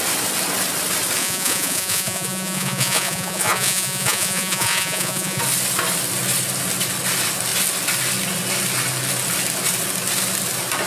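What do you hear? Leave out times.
Korean green-onion pancakes (pajeon) sizzling on a hot flat-top griddle, with scattered clicks and scrapes of a metal scraper cutting and moving them on the iron.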